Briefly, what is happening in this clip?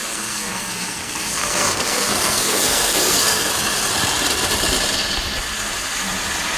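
OO gauge model train, a model of Stephenson's Rocket with three carriages, running around the layout: a steady whirring rattle of its small electric motor and metal wheels on the track.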